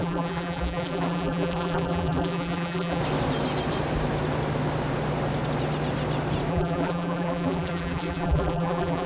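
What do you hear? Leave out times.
Great tit nestlings begging.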